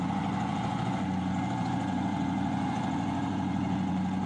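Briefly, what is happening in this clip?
Formula Offroad street-legal class buggy's engine idling loudly and steadily.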